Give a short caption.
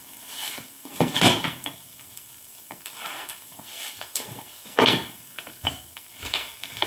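A series of sudden knocks and clicks.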